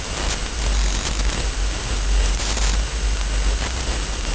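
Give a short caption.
Steady, loud recording hiss from the microphone, with a low rumble underneath and a few brief louder patches of hiss.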